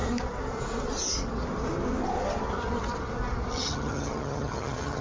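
Steady hum of a large crowd of honeybees buzzing at a hive entrance, with one faint click about half a second in.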